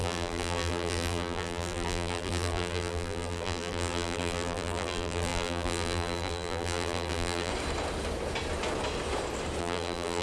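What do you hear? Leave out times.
Freight train cars rolling past at close range: a steady rumble of steel wheels on rail with continual clicking over the rail joints.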